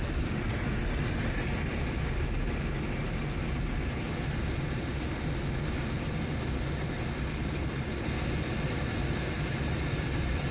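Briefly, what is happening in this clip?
Steady car engine and road noise heard from inside the cabin, a low rumble with an even hiss over it.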